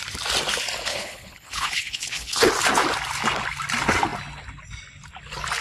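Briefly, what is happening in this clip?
Macaques splashing as they wade and leap through shallow pool water, in rushing bursts of splashing.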